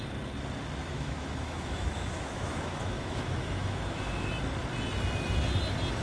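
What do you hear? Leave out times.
Road traffic: the engines of passing vehicles running steadily.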